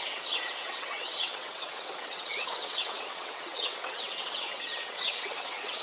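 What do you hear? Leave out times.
Many small songbirds chirping and twittering in a dense, continuous chorus, over a soft, steady background rush.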